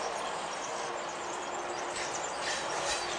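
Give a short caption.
ET22 electric locomotive hauling a single coal wagon, approaching: a steady rumble of running gear and motors.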